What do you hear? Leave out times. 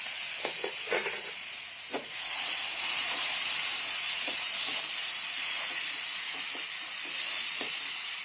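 Chopped tomatoes sizzling loudly in hot oil in a frying pan, freshly added to the fried onion and spice masala, with a spatula scraping and stirring. The sizzle slowly dies down.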